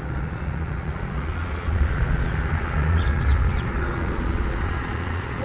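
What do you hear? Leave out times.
A steady high-pitched insect chorus.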